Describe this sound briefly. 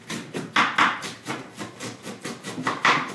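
Kitchen knife slicing through red cabbage on a cutting board.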